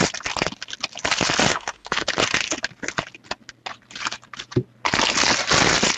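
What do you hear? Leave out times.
Wrapper of a trading-card pack crinkling and tearing as the pack is opened by hand, in irregular rustles with short gaps.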